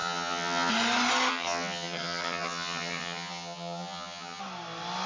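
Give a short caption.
Racing motorcycle engines at high revs through a hairpin.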